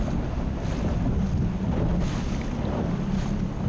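Outboard motor of an inflatable skiff running steadily at low speed, with wind buffeting the microphone and water slapping around the hull.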